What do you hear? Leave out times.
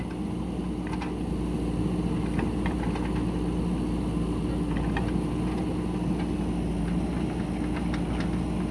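JCB 3DX backhoe loader's diesel engine running at a steady pitch while the backhoe arm digs. Scattered sharp knocks and clanks come from the bucket working against the old bridge's concrete and the earth.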